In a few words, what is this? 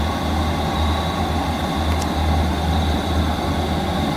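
diesel locomotive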